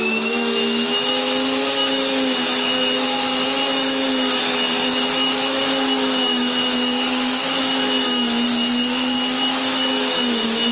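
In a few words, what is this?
vacuum cleaner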